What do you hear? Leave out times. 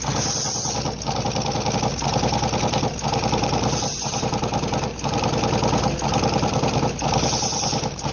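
Connector pin stitcher machine running at high speed, inserting bandolier pins into connectors and bending them to a right angle. Its cam-driven mechanism makes a fast, steady mechanical clatter.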